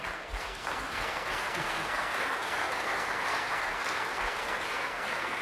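Audience applauding, building up about half a second in and then holding steady.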